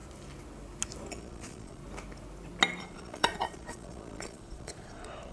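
Close-up chewing of a mouthful of burger, then a metal spoon clinking against a glass soup bowl a few times, the sharpest clink about two and a half seconds in.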